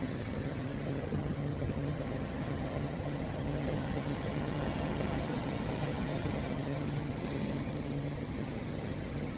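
Sea surf breaking and washing over rocks along a rocky shore: a continuous rush of foaming water that swells louder in the middle and eases a little near the end.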